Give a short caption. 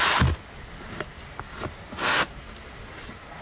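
A piece of chalk drawn across the rubber of a car tyre, marking cut lines.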